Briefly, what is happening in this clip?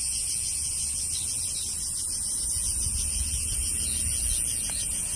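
Chorus of cicadas buzzing steadily, a high, pulsing drone, with a low rumble underneath.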